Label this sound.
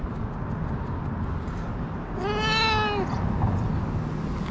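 cat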